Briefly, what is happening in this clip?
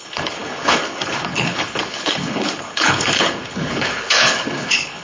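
Footsteps and rustling as two people walk.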